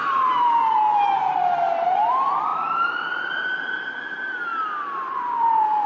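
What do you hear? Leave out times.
Police car siren in wail mode.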